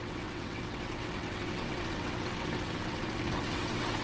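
Chicken frying in a pan, giving a steady sizzling hiss over a low steady hum.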